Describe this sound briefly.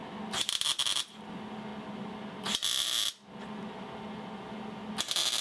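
Angle grinder grinding off the tack welds that hold a misaligned V-band flange to an exhaust muffler.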